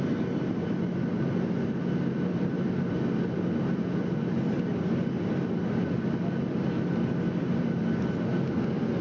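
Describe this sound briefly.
Cabin noise inside a Boeing 737-800 during the approach: the steady rush of airflow and the drone of its CFM56 turbofans. A constant low hum sits under it, with a fainter high whine.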